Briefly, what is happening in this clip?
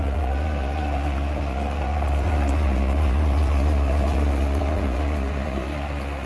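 CAT M318C wheeled excavator's diesel engine running steadily.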